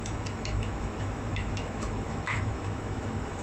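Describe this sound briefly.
Wooden spatula stirring fried boondi (gram-flour pearls) in sugar syrup in a nonstick pot: irregular soft clicks and taps as the spatula knocks the pot and the sticky pearls shift.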